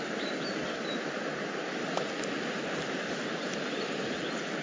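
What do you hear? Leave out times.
Steady rushing outdoor noise beside the river, with a few faint, short high chirps of birds scattered through it.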